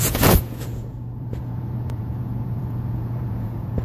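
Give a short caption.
Handling noise from a phone being moved about.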